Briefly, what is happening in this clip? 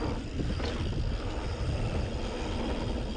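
Mountain bike being ridden over a dirt and rock trail: tyres rolling and the bike rattling, with many sharp knocks over a continuous rumble, and wind rushing over the microphone.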